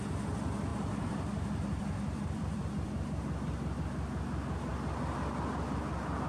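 Subaru Impreza WRX's EJ20 turbocharged flat-four idling steadily through an aftermarket exhaust, a low even pulsing note.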